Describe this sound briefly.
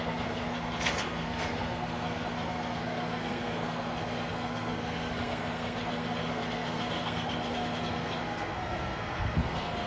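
Rollback tow truck's engine idling with a steady hum.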